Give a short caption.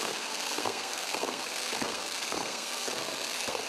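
Fireworks on the Scoppio del Carro cart going off: a dense, continuous crackle of firecrackers and sharp bangs over the hiss of spark fountains.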